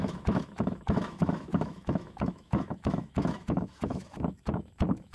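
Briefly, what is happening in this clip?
Cleaver chopping rapidly on a wooden chopping block.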